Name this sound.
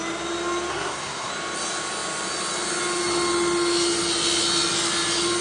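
circular saw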